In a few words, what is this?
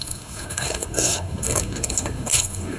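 paper punch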